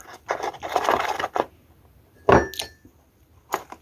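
Thin plastic chocolate mold tray being handled: crinkling and rustling, then one sharp tap about two seconds in and a few light ticks near the end.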